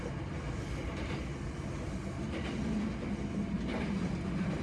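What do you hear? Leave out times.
Hankyu 7300 series electric train running along the line, heard from the driver's cab: a steady rumble of wheels on rail with occasional sharp clicks as the wheels pass rail joints.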